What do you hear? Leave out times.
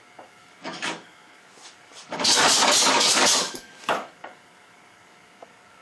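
Homemade compressed-air engine, converted from a two-stage air compressor, puffing out irregular bursts of air hiss as its flywheel is held and turned by hand.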